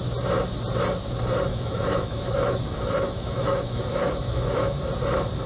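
Homemade smoke machine, converted from a fog machine, running and pushing smoke into an engine's intake through a vacuum line: a steady low hum with a rhythmic pulse about twice a second.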